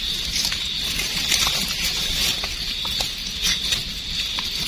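Dry leaf litter and twigs rustling and crackling as mushrooms are picked by hand from the forest floor, with small irregular clicks. A steady high-pitched hum sits underneath.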